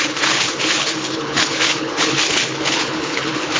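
Aluminium foil crinkling and crackling as it is folded and pressed around a pot lid by gloved hands, in a quick irregular run of crackles.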